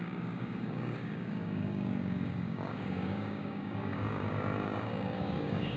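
Road traffic: motorcycle and car engines running steadily close by, with a brief high-pitched tone near the end.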